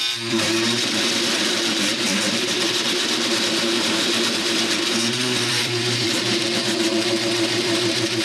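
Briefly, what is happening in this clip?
Angle grinder spinning up with a rising whine.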